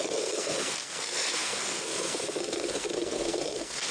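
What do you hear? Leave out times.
A knife blade shaving curls down a wooden stick to make a feather stick.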